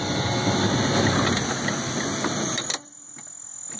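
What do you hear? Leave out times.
2005 Toyota Sienna power sliding door run from its button.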